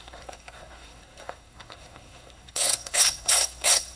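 Socket ratchet wrench tightening a bolt into a bracket: a run of sharp ratcheting clicks, about three strokes a second, starting about two-thirds of the way in, after faint handling clicks.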